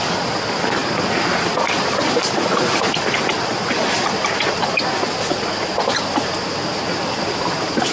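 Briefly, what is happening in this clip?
A steady high insect drone runs throughout.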